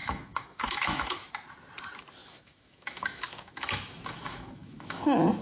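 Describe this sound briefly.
Irregular clicks and clacks from the exposed cassette transport of a Nakamichi 600 deck as it is handled and its play and record levers are pressed by hand.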